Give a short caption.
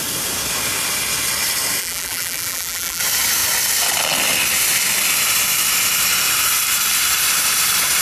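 A hot copper-aluminum ingot, about 2,000 °F, hissing and sizzling as it melts down into a block of ice and boils off steam.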